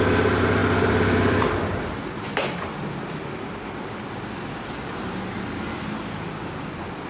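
Suzuki Address V50's 49cc fuel-injected engine idling steadily, then switched off about one and a half seconds in. About a second later a single sharp click comes as the seat is opened, then a faint steady hiss.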